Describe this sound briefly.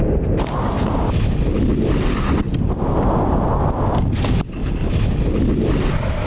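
Wind buffeting an action camera's microphone while skiing at speed, mixed with skis sliding over snow: a loud, steady rush with a few brief dips.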